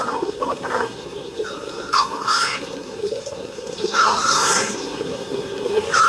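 Black grouse cocks at a lek: a continuous bubbling chorus, broken by three louder hissing calls about two seconds apart.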